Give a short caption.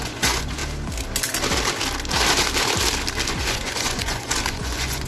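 Plastic courier mailer bag being slit open with a cutter and pulled apart by hand, the plastic crinkling and rustling in irregular bursts.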